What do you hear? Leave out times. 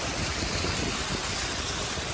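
Floodwater rushing and splashing against a vehicle as it drives through a flooded street, a steady hiss of churned water.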